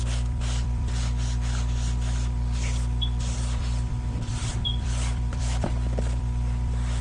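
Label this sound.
pencil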